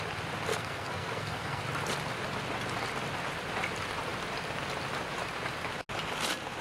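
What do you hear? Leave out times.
Steady patter and hiss of falling water, like rain, with a few sharp clicks and two brief dropouts.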